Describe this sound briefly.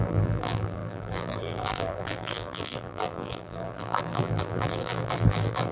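Kitchen knife chopping fresh green stalks on a plastic cutting board: sharp, irregular knocks of the blade striking the board, often in quick runs.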